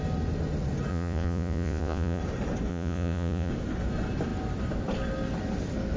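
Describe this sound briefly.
Tram rolling past on its rails, its wheels giving a few sharp clacks over rail joints and points against a continuous rolling rumble.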